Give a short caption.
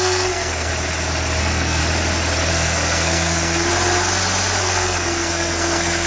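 Homemade articulated tractor's engine running steadily at low speed.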